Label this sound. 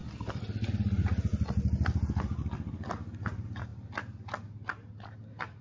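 footsteps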